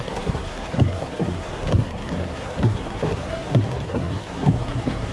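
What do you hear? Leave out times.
Heavy rain pouring down, a dense steady hiss.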